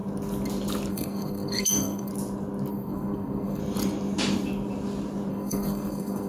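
Metal fork clinking and scraping against a ceramic dish while digging into baked pasta, with one sharp ringing clink about one and a half seconds in and a lighter tap near the end, over a steady low hum.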